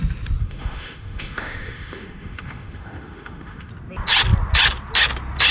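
Ratchet wrench clicking in short, even strokes, about two a second, from about four seconds in, as a bolt through wooden deck framing is tightened by hand. Before that there are only faint clicks of handling.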